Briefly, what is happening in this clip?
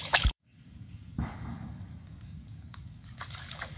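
Shallow muddy water sloshing and splashing as a small child's hands paddle and scoop in a rain puddle, with many quick wet splatters.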